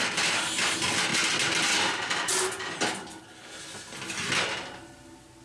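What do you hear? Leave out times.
Oven rack sliding out and a cast iron Dutch oven scraping and clanking against the metal rack as it is pulled out of an electric oven, after a few light clicks.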